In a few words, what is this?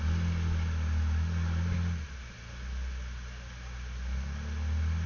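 jeep engine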